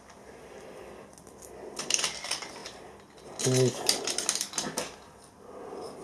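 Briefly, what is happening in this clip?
Light, scattered clicks and knocks of small metal parts being handled and set down on a milling machine's vice and table.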